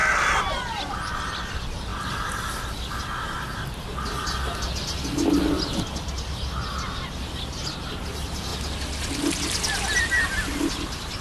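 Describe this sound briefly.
Hens clucking.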